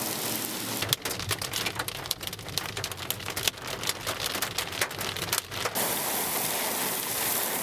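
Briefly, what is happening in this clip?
Heavy rain pelting down, with many sharp drop impacts, growing heavier part way through.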